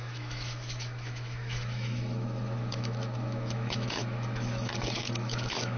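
Clicks and knocks from toilet tank parts being handled and connected, several in quick succession in the second half, over a steady low hum.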